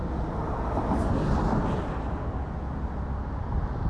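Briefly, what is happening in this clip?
Street traffic: a steady rumble of passing cars.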